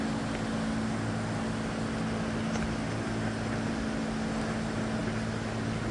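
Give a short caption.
Heavy rain pouring down in a severe thunderstorm, a steady hiss, with a constant low engine hum underneath.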